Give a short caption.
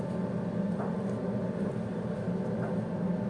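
Kitchen knife cutting pineapple on a plastic cutting board.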